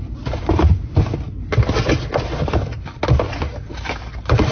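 Small cardboard toy-car boxes being handled: a run of sharp taps and knocks with rustling scrapes between, as the boxes are set down on a table and pulled from a cardboard display case.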